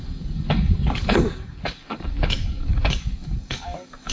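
Repeated chopping strikes, a blade hitting wood, about one every half second to second, with one much louder blow about one and a half seconds in.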